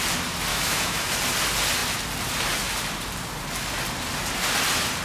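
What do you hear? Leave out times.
Clear plastic sheeting rustling and crinkling as the protective cover is pulled off a new motorcycle.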